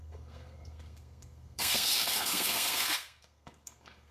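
A steady hiss, like a spray or a blast of air, lasting about a second and a half from just under two seconds in, over a low steady hum that fades soon after. A few faint clicks follow near the end.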